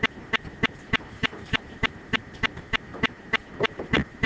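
Sharp, evenly spaced clicks, about three a second, keeping a steady rhythm.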